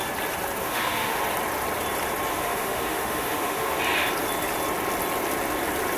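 O scale model diesel locomotive's sound system idling steadily while the train stands stopped, with a short hiss about three and a half seconds in.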